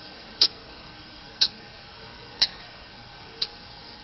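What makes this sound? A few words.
ticking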